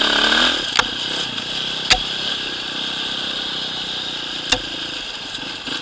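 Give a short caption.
Enduro dirt bike running while it is ridden over a gravel track, heard from the bike itself.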